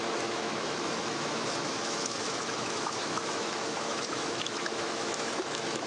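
Liquid vanilla soft-serve mix pouring in a steady stream from a stainless steel pan into the steel hopper tank of a soft-serve ice cream machine, over a steady low hum.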